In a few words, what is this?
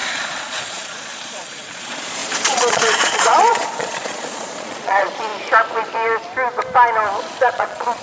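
ski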